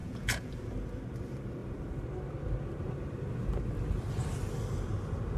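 Steady low engine and tyre rumble heard from inside a car driving on a wet road, with a sharp click about half a second in and a brief swish about four and a half seconds in.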